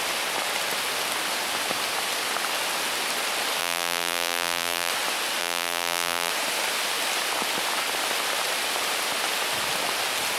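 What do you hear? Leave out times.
Heavy rain pouring steadily onto the leaves of a weeping willow: an even, unbroken hiss.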